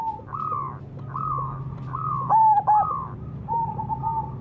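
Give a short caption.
Zebra dove (perkutut) cooing.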